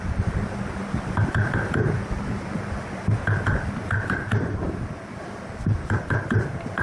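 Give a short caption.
Chisel pushed and jabbed by hand into a wooden block, chopping out a mortise.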